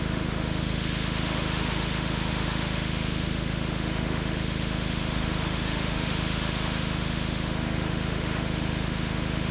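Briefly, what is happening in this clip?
Pressure washer engine running steadily.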